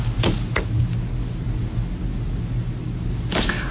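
Two sharp clicks about a third of a second apart, near the start, over a low steady hum. A short breathy noise comes near the end.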